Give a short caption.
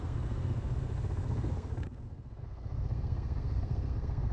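Motorcycle engines idling with a steady low pulsing.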